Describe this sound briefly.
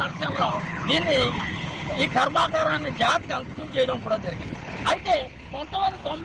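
A man speaking loudly in Telugu, reading out a statement, over a steady low background rumble.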